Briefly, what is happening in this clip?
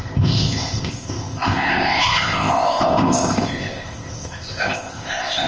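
Futsal ball being kicked and bouncing on a tiled sport-court floor, repeated dull thuds and knocks with reverberation from a large hall. One louder thud comes late on.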